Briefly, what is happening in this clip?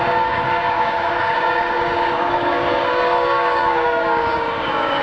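Santa Fe diesel freight locomotives sounding a multi-chime air horn for a grade crossing as they pass close by.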